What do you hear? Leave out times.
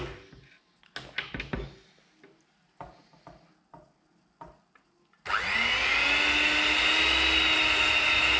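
A few light knocks and clatters.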